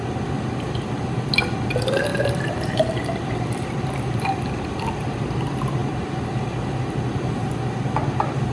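Water poured from a glass beaker into a plastic graduated cylinder, with a rising tone as the cylinder fills about one and a half seconds in, and a few light clinks of glassware.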